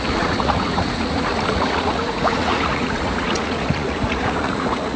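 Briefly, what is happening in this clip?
Water lapping and splashing against the hull of a tandem kayak as it sails through a light chop.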